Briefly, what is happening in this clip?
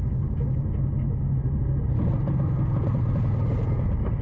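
ATV engine running steadily under way.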